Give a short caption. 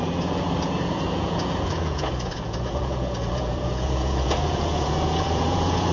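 Jeep Wrangler accelerating on the road, heard from under the body.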